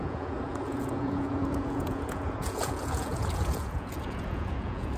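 Water splashing and trickling at the river's edge as a largemouth bass is let go back into the water, over a steady low rumble.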